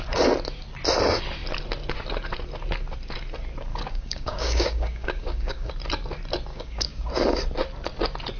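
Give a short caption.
Close-miked mouth sounds of a person eating thick noodles in a spicy sauce: steady wet chewing and smacking, broken by several longer slurps as strands are drawn in.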